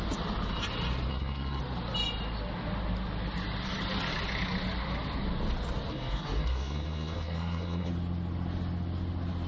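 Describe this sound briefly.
Steady engine and road noise of a car in city traffic, heard from inside the moving car.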